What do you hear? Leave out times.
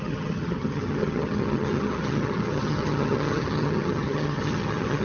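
Electric impact wrench hammering in four short bursts.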